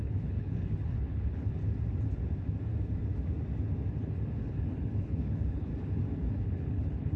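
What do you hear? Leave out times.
Cabin noise of a Bombardier Q400.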